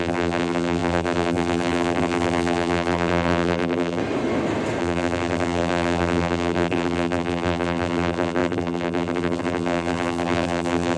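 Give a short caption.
Empty autorack freight cars rolling past close by: a steady rumble and rattle of steel wheels clicking over the rails, with a faint thin squeal coming and going.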